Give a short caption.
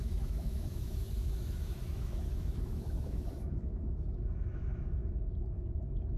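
Underwater ambience: a steady low rumble of moving water.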